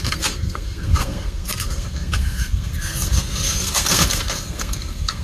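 Low, uneven wind rumble on the microphone, with scattered light clicks and a brief rustle about three and a half seconds in.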